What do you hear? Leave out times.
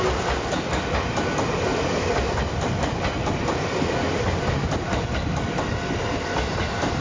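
Electric train running past over a level crossing.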